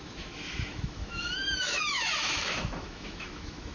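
A short, high-pitched squeak with overtones, about a second and a half long, that rises slightly and then slides down in pitch, starting a little over a second in. Soft low knocks sit underneath.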